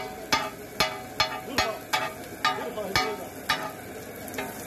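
Steel spatulas striking and scraping a flat iron griddle about twice a second, each clang ringing briefly, as chicken is chopped on it, with frying sizzle underneath. The strikes thin out and soften near the end.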